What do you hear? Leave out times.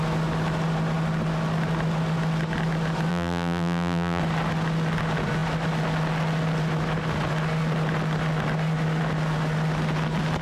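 Bass boat's outboard motor running at a steady, high cruising speed, with wind rushing over the microphone.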